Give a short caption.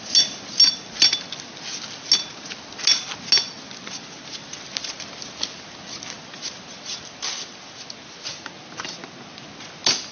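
A machete chopping at a long wooden pole.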